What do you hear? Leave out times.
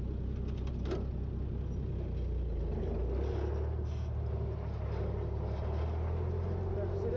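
International Harvester tractor engine running under load, heard from inside the cab as the tractor is driven.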